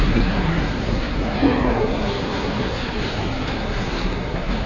Hauptbahnhof Trier, Deutschland - hall ambience
waiting for departure at Trier main station.
(Sony D50, OKM2)
4 March 2014, ~15:00